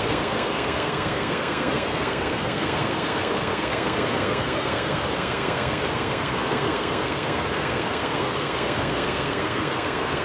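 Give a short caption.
Mountain stream flowing steadily, an even, unbroken rush of water.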